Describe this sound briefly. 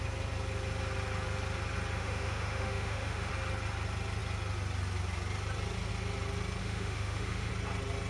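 Komatsu forklift's engine running steadily as it maneuvers.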